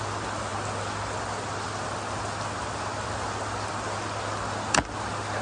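Steady rain falling, with a low steady hum beneath it. One sharp click about four and a half seconds in.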